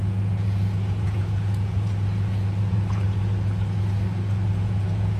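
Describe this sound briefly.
Rice being stirred with a ladle into a pot of boiling mutton broth, with bubbling and a few faint scrapes, over a steady low hum.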